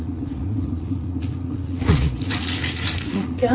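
Baking paper crinkling and rustling as it is handled and rolled around the meat, starting about one and a half seconds in and lasting a little over a second, over a steady low hum.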